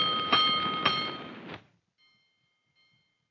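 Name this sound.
fire alarm bell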